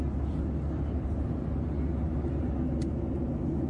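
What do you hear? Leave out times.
Jet airliner cabin noise in cruise flight: a steady low rumble, with a few faint clicks over it.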